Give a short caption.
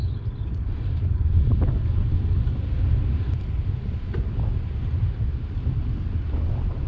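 Wind buffeting the microphone of a camera on a moving bicycle, a steady low rumble as it rides along a paved path.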